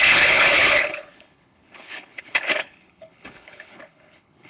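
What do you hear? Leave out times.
Metal floor jack scraping and clanking on asphalt as it is pushed and positioned under a car's front end.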